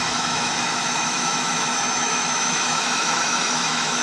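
Electric heat gun running steadily: the even rushing hiss of its fan and heater with a faint steady whine. It is heating a metal barb fitting until it is hot enough to press a nylon fuel line onto it.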